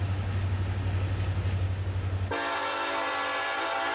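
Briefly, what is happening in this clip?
Diesel locomotive engine rumbling.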